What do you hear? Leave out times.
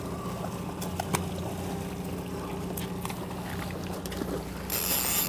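Boat's outboard motor running steadily at trolling speed.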